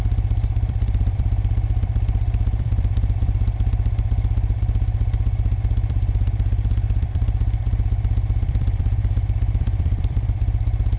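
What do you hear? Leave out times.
2006 Ural Gear-Up's 750 cc air-cooled flat-twin engine idling steadily through a ModTopp aftermarket exhaust: a loud, deep, even exhaust note.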